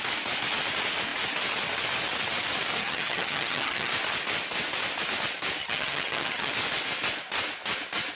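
Assault rifle firing on full automatic in long sustained bursts, the shots running together almost without a break; over the last two or three seconds the fire breaks up into shorter bursts.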